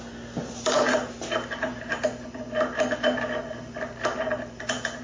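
Small steel parts clinking and tapping again and again, with a light metallic ring, as a washer and nut are fitted onto the top of a South Bend drill press's spindle pulley.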